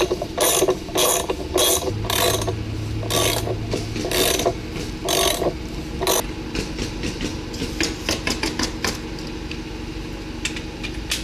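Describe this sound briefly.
Ratchet wrench clicking.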